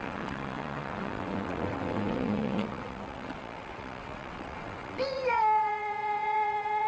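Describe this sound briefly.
Street ambience with traffic noise, recorded on a camcorder's built-in microphone.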